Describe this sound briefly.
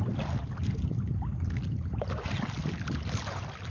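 Wind rumbling on the microphone over the wash of choppy sea around a small outrigger fishing boat.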